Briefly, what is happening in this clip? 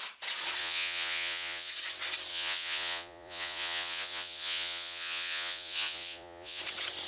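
Compressed air from a compressor's blow gun hissing in repeated short blasts, blowing dust out of a CRT monitor's chassis.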